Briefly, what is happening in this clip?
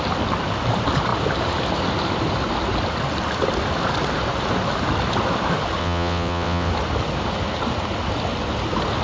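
Ocean waves washing steadily, a continuous rushing hiss of water.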